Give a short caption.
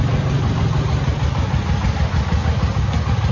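Single-cylinder diesel engine of a loaded công nông farm truck running steadily with a fast, even chug as the truck drives along.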